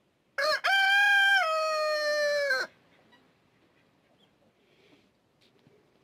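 Rooster crowing once, loud: a short first note, then a held note that steps down into a longer, slowly falling one, about two seconds in all.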